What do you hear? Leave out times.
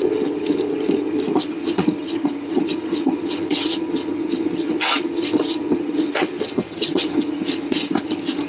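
Hands kneading a soft kefir dough on a floured countertop: faint, irregular rubbing and pressing with light knocks, over a faint steady hum.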